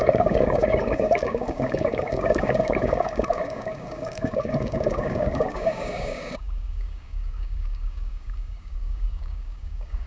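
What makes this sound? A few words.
water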